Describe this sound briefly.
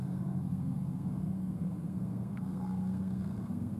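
A steady low engine hum at an even pitch.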